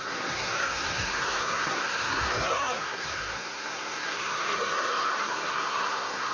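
Leaf blower running steadily at full blast, a loud even rush of air from its nozzle aimed at close range into a person's face.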